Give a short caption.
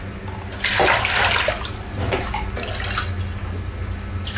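Water sloshing and splashing in a stainless steel pot as eggplants are washed by hand, with occasional sharp knocks against the pot.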